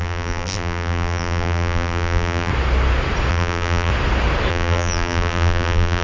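Outdoor riverside ambience: a steady low rumble with a couple of short, falling bird chirps, one about one and a half seconds in and one about five seconds in.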